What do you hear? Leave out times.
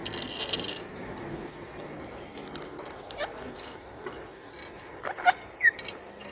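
Rose-ringed parakeets pecking at sunflower seeds on a glass mirror: scattered small clicks and taps of beaks and seed husks.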